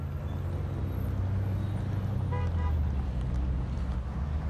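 Street traffic: a steady low rumble of vehicle engines going by, with one short horn toot a little past halfway.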